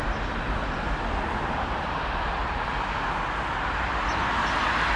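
Steady rumble and rushing noise of a moving vehicle, heavy in the low end and even throughout.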